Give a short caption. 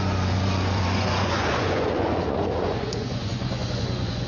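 Wind buffeting the microphone.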